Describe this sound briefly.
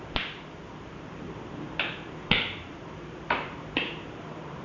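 Open-hand slaps to the face as two people strike each other's cheeks in turn.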